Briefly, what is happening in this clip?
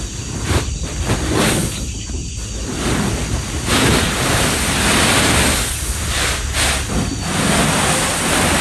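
Dry rice husks pouring out of sacks onto a concrete floor: several long hissing rushes. Under them runs a steady high chirring of insects.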